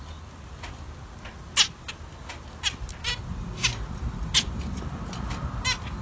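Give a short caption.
Zebra finches giving short nasal calls, a handful of single notes scattered through.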